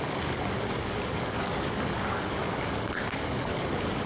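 Heavy rain falling steadily, an even hiss, with two brief sharp ticks about three seconds in.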